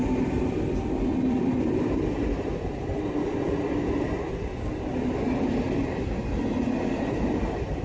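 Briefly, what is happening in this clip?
Eastern Railway EMU electric local train passing close by at a level crossing.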